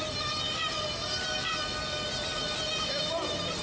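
Anopheles mosquito in flight: a steady, high whine of the wings with many overtones, wavering slightly, which cuts off just before the end as the mosquito settles on skin.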